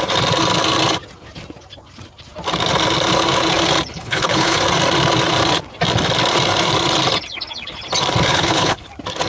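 Domestic sewing machine stitching a folded neckline binding in short runs of one to two seconds, stopping and starting about six times.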